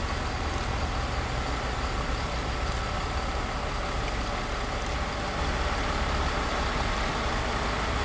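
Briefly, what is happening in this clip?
Heavy lorries hauling wind-turbine blades pass slowly, their diesel engines running under a steady hiss of tyres on a wet road.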